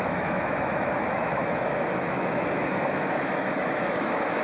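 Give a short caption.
British Rail Class 47 diesel locomotive running along the platform with its engine working and its wheels rumbling on the track. The sound is steady.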